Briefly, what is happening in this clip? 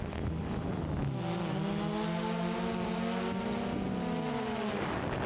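DJI Phantom 2 quadcopter's four electric motors and propellers buzzing in flight, heard close up from on board with wind noise.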